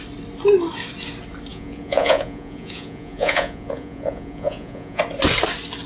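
Small toy slinky springs clinking and rattling in several short bursts as they are handled, set on a cardboard box and flop down onto the table. The loudest rattles come at the start and about five seconds in.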